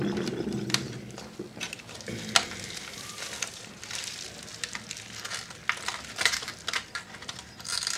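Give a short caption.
Hands working small parts into the chassis of a Philips D6350 cassette recorder: scattered clicks and taps of plastic and metal, with some crinkling of the bubble wrap underneath.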